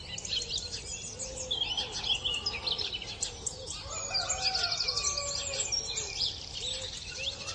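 Birdsong: many small birds chirping and twittering together, with softer, lower-pitched calls repeating underneath.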